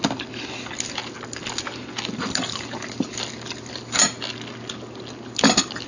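Light clinks and clicks of a metal spoon and ceramic plates during a meal eaten by hand, with two louder short knocks about four and five and a half seconds in.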